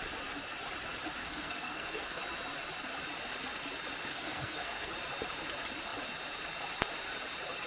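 Night tropical-forest ambience: a steady hiss with the even, high, continuous drone of insects, broken by a single sharp click about seven seconds in.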